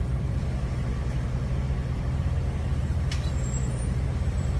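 Concrete mixer truck's diesel engine running steadily with a low drone. There is a single sharp click a little over three seconds in.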